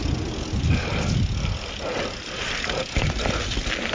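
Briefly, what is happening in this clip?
Mountain bike descending a rough, rooty dirt trail: tyres rumbling over the ground, with frequent sharp knocks and clatters from the bike as it hits roots and rocks.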